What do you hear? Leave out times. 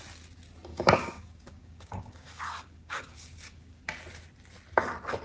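Tissue paper rubbed quickly back and forth over oil pastel on a small canvas board to blend the colour: a faint, fast, scratchy rubbing.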